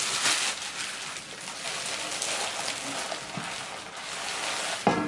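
Clear plastic wrap crinkling and rustling as it is pulled off a stainless-steel stockpot. Near the end there is a brief, louder pitched sound.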